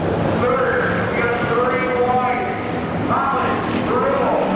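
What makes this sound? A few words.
race car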